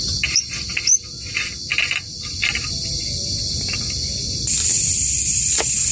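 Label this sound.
crickets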